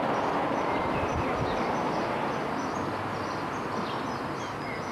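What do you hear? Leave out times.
Outdoor city ambience: a steady wash of distant traffic.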